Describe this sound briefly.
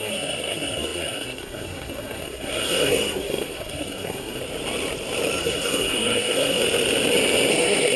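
Gmade Sawback RC scale crawler's brushed electric motor and geared drivetrain whining in spurts as it crawls up rock, with tyre scrapes.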